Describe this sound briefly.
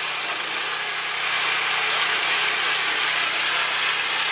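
Engine of a trailer-mounted cable tool well-drilling rig running steadily while the rig drills.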